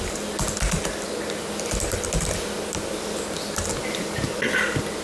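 Typing on a computer keyboard: a run of irregular, quiet key clicks.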